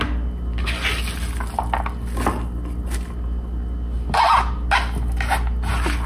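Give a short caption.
Sliced onion being handled on a cutting board and scooped into a glass bowl.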